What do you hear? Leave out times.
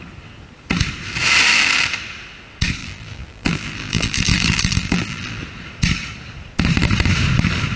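Aerial firework shells bursting.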